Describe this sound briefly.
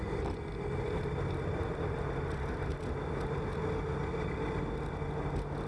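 Wind and road noise from a bicycle rolling downhill.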